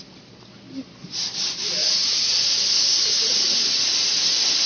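A short knock about a second in, then a steady, loud hiss that starts about one and a half seconds in and keeps going.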